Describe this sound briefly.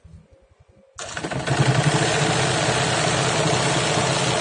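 Sewing machine running at speed, its needle punching a perforation line of holes through a stack of paper receipt forms. It runs in two stretches.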